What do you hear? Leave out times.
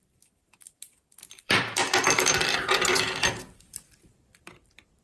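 Small screwdriver clicking and ticking in a screw head on a plastic camera housing as the screw is worked loose, with light taps of plastic handling.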